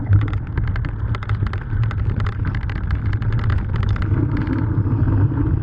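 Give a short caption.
Mountain bike rolling over a loose gravel trail: steady tyre crunch with constant small rattles and knocks from the bike.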